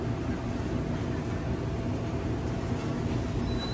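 Steady low rumble with a faint mechanical hum.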